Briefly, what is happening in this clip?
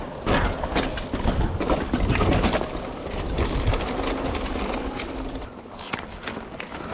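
Mountain bike clattering and rattling as it rolls fast down a rough stone path and steps, many sharp knocks over a steady low rumble from the tyres.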